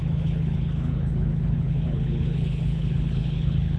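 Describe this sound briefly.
Soccer-match sideline ambience: scattered distant voices of players and spectators over a steady low drone.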